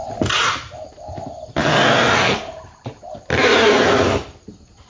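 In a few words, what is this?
dove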